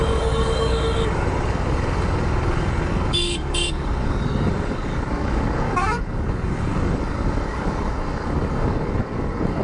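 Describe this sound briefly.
On-board sound of a TVS Apache RR 310's single-cylinder engine running at road speed, under a steady rush of wind.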